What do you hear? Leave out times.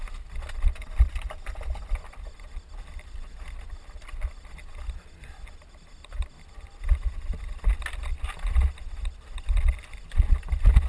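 Mountain bike riding over loose rocks and scree: irregular knocking, rattling and crunching of the tyres and bike over stones, with low thuds from the jolts.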